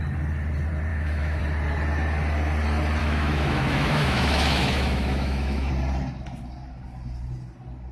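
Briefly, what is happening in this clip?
Motor vehicle engine running.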